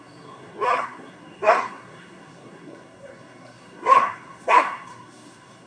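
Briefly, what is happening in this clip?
Dogs barking: sharp barks in irregular bursts, often two in quick succession.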